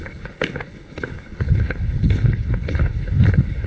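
Footsteps of a person walking on a snow-covered gravel road, sharp steps about two or three a second. A low rumble on the microphone comes in about one and a half seconds in.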